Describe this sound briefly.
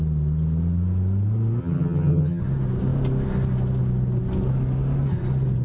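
Dodge Neon SRT-4's turbocharged 2.4-litre four-cylinder engine under hard driving, heard from inside the cabin. The revs climb and drop several times, with steadier stretches between, as it accelerates and slows through an autocross course.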